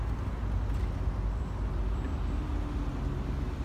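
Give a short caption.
Steady road traffic: cars and trucks driving past with a constant engine rumble and tyre noise.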